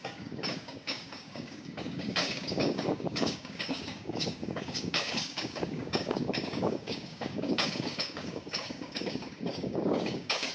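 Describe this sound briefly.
Freight train of oil tank cars rolling past, its steel wheels clattering and knocking over the rail joints in an uneven clickety-clack with a steady rumble.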